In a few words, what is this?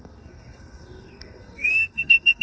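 human whistle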